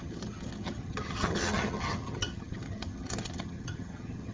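Steel ladle stirring thick simmering milk and rice in a steel pot, scraping and clicking against the metal now and then, over a steady low hum. The rice is kept moving so it does not catch on the bottom of the pot.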